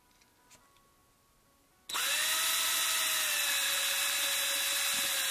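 A 36-volt cordless drill with a 3/16-inch bit starts abruptly about one and a half seconds in and runs at a steady high speed, drilling into the metal base of a 1:64 die-cast truck to open it. The bit is wearing, so the cut goes a little slower.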